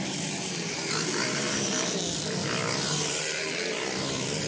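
Several dirt bike engines running hard as a pack of motocross bikes races past up a hill, their pitches overlapping and wavering as the riders work the throttle.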